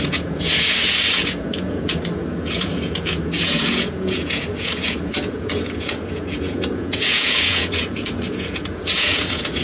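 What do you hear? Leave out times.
Small magnetic balls clicking as they snap onto one another.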